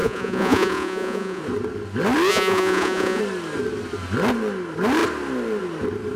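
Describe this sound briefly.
Ferrari 488 Spyder's twin-turbo V8 through a loud Novitec Rosso aftermarket exhaust. It idles.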